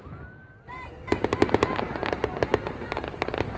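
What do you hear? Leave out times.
Fireworks.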